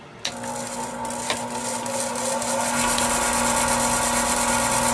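Harbor Freight 10x18 mini lathe switched on with a click about half a second in, its motor then running with a steady hum and whine that grows louder as it spins up. Through the router speed controller set above medium, it goes all the way up to top speed instead of holding the intended lower speed.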